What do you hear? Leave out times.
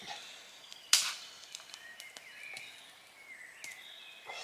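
Woodland birds singing, several overlapping songs throughout, with a few sharp cracks among them.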